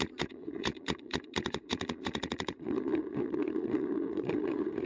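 Paintball marker firing close to the microphone: scattered shots, then a fast string of about ten shots a second for a little over a second. From about three seconds in, a steady low rushing noise of movement and wind on the microphone takes over as the shooting stops.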